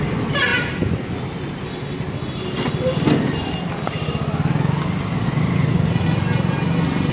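Busy street traffic: small motorbike and scooter engines running close by, with vehicle horns tooting and people's voices in the background.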